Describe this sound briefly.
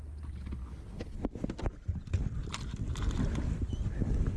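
Wind rumbling on the microphone, with scattered clicks, knocks and rustles of gear being handled in a small boat.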